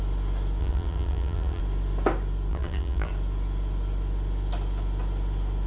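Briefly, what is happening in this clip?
Small CNC-converted lathe's spindle spinning down.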